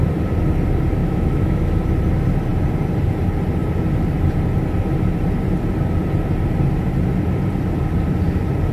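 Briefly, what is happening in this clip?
Steady low rumble of idling vehicle engines.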